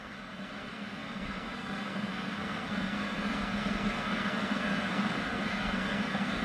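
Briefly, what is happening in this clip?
Drum roll: a steady rumbling roll that slowly builds louder, the build-up before a stunt.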